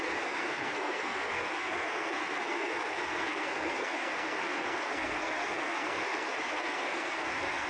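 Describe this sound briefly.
A small stream of water cascading over rocks, a steady, even rush and splash.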